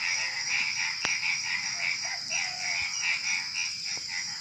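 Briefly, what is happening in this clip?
Dense pre-dawn chorus of frogs calling in rapid pulses over a steady high trill of crickets.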